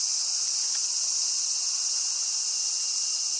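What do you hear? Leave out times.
A loud chorus of cicadas: a dense, steady high-pitched drone that holds without a break.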